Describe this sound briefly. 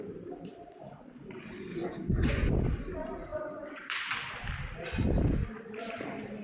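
Steel pétanque boules landing on the sanded ground.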